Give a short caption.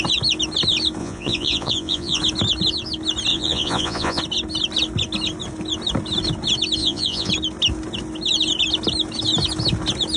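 A brood of 19-day-old chicks peeping continuously, many high chirps overlapping. There is a steady low hum underneath, and scattered light taps as the chicks peck at grain.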